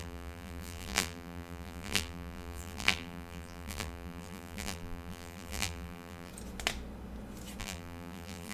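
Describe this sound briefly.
Rigid plastic card holders clicking and tapping against each other as a stack of trading cards is flipped through one at a time.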